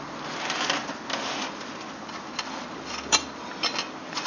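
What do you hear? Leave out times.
Scraping and rustling in short bursts as a hanging mesh drying net is handled and a slab of dried pork belly (larou) inside it is moved with a metal utensil.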